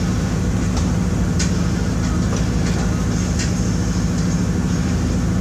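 A steady low machine hum, with a couple of light clicks about one and a half and three and a half seconds in.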